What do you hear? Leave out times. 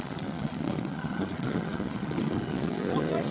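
Trials motorcycle engine blipped and revved in short bursts, rising and falling in pitch between lower running, as the bike is worked over rocks and concrete blocks.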